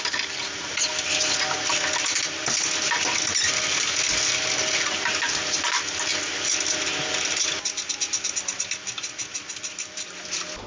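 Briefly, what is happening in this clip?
Hand tools clicking and clattering against metal brake-line fittings and tubing as brake lines are fitted.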